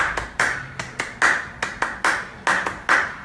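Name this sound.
clapping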